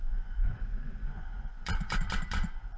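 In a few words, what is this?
paintball gun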